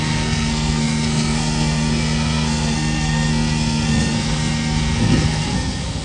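Engine on a small river workboat running steadily with a low, even hum, then shut off about five and a half seconds in.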